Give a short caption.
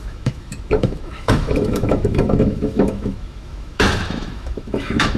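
Ridgid Stillson pipe wrench turning a threaded steel sprinkler-pipe fitting loose: irregular metallic clicks and knocks as the wrench jaws bite, slip and re-grip, with a few longer stretches of scraping.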